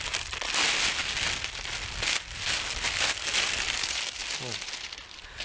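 Clear plastic wrapping crinkling and crackling as it is handled and pulled off a compound bow, a dense continuous run of crackles.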